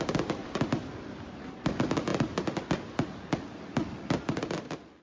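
Stadium fireworks going off in rapid succession, a dense crackle of sharp bangs and pops, with a louder flurry about one and a half seconds in. The sound dies away abruptly near the end.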